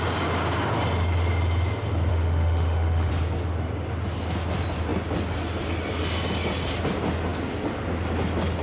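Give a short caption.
Diesel-hauled freight train running past: a steady low locomotive engine hum, wheels clattering over the rail joints, and a high wheel squeal.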